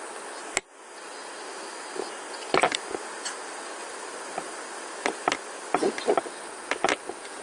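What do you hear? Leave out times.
Computer mouse clicks, a dozen or so sharp single clicks and quick clusters, over a faint steady microphone hiss, as spreadsheet cells are selected and reformatted.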